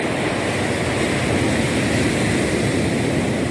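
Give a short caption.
Small sea waves breaking and washing up onto a flat sandy beach: a steady, even rush of surf.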